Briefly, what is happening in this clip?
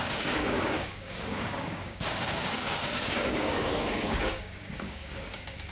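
Carpet-cleaning extraction wand hissing steadily as it sprays and sucks water while being drawn over carpet.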